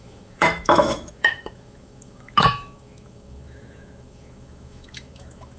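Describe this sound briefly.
Metal ladle clinking against a ceramic soup bowl as lentil soup is ladled in: a few sharp ringing clinks.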